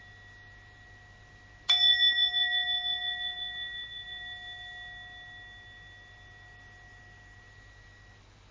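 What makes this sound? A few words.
bell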